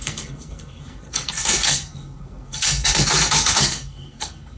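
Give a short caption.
A dog's claws scratching rapidly at the mat and bedding in bursts of quick, scratchy clicks.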